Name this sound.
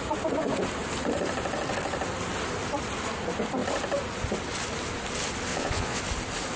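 chicken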